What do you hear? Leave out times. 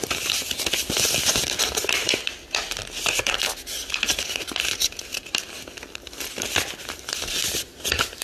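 A sheet of paper being handled and creased as it is folded into a paper airplane.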